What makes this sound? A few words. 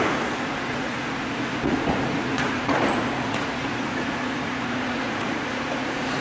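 martial artist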